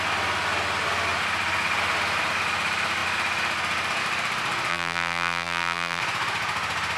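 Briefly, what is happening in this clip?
KTM RC 390's single-cylinder four-stroke engine.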